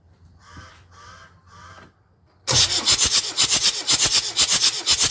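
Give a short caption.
Land Rover 12J 2.5-litre naturally aspirated diesel engine being turned over on the starter for a compression test on cylinder four.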